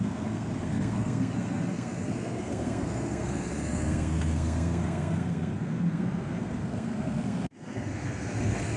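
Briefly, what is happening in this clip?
Trams running past on street tracks: a Tatra tram rolls by with a steady running noise of wheels on rails and passing road traffic.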